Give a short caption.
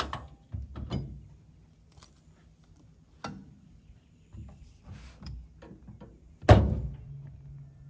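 Metal clanks and knocks from handling the PTO driveshaft and three-point hitch of a Land Pride rotary cutter on a tractor: about five sharp knocks.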